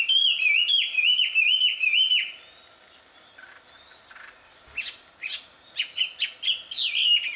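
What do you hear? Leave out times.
Chinese hwamei (wambi) singing.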